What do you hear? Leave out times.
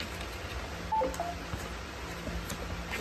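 Paper pages of an instruction booklet being handled and flipped, with light rustles and small clicks, over a steady low hum.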